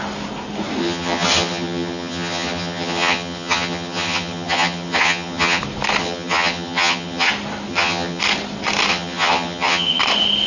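Pepper mill grinding black peppercorns: a regular run of short crisp crunching clicks, about three a second, starting about three seconds in. A brief high squeak-like tone comes near the end.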